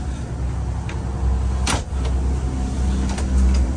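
Steady low drone of the motor yacht's machinery heard inside a cabin, with a single sharp knock about halfway through.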